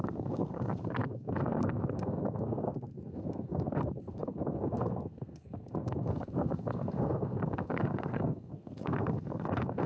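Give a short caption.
Wind buffeting the microphone: a rough, uneven rumble that swells and drops in gusts, with scattered thumps.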